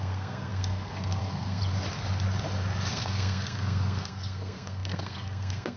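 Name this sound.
engine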